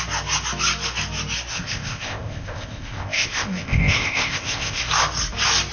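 Damp cloth rubbing back and forth over the plastic casing and keyboard of an HP 246 G6 laptop, a run of quick scraping wiping strokes.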